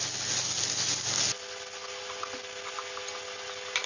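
Vegetables and grated paneer being stirred with a wooden spatula in a nonstick pan, with a faint sizzle. The hiss cuts off abruptly about one and a half seconds in, leaving a faint steady hum and a few light taps of the spatula.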